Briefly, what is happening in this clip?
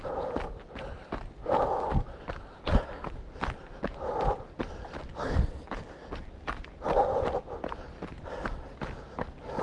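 Footsteps of a person jogging on a packed dirt-and-gravel forest trail: a steady, even stride of footfalls.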